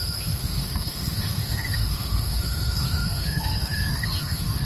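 Steady high-pitched drone of insects, with scattered short bird chirps over a low rumble.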